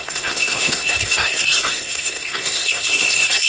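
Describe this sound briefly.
Beagles scrambling and jumping in dry leaves as they grab at a dead rabbit held up above them.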